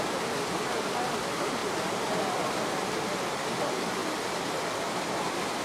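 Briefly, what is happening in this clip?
Small waterfall falling down a rock face into a pool: a steady, unbroken rush of water.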